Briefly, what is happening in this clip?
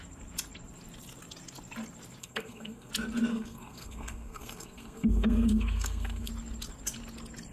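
People eating fried chicken and black bean noodles: chewing, biting and lip-smacking with many small wet clicks.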